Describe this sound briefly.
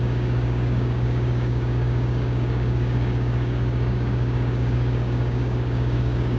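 Engine of a JLG 660SJ telescopic boom lift running steadily with a low hum as the boom and platform are moved.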